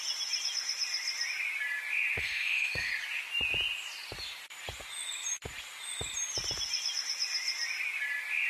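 Woodland ambience of birds calling: a long, steady, high whistled note and a cluster of chirps, the same pattern coming round again about six seconds later. A string of soft low thumps runs through the middle.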